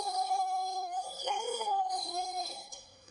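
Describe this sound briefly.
Canine howling.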